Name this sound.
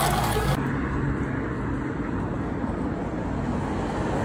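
traffic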